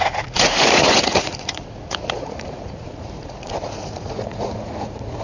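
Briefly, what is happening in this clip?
Dry leaf litter crunching and rustling underfoot right next to the microphone.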